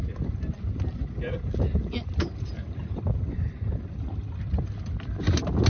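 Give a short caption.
Wind buffeting a phone microphone on an open boat, an uneven rumble throughout, with a few sharp knocks and brief voices.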